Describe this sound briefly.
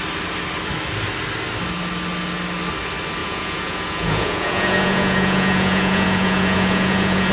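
Tormach PCNC 1100 CNC mill spindle turning a quarter-inch four-flute carbide end mill at 2700 rpm, milling 4140 steel bar on the 4th axis, over a steady hiss.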